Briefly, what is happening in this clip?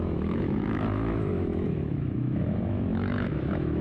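Racing vehicle's engine running hard and continuously, its pitch rising and falling again and again as it revs up, shifts and backs off, heard onboard.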